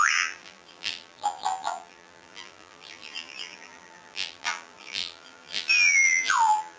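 African grey parrot whistling. A loud whistle dips and rises at the start, another loud whistle falls in pitch near the end, and short clicks and chirps come in between.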